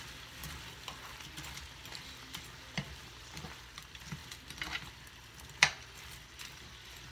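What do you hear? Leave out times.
Shell-on shrimp sizzling in a frying pan with soy sauce and garlic as they are stirred, a steady hiss with a few sharp clacks of the stirring against the pan.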